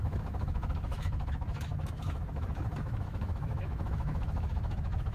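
Steady running noise in the cab of the 15-inch-gauge Pacific steam locomotive Northern Chief under way: a low rumble of wheels on rail and engine, with a few short sharp sounds about one to two seconds in.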